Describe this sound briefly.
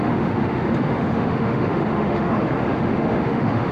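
Steady city-street ambience: traffic noise from the vehicles in the street, mixed with the indistinct voices of people walking by.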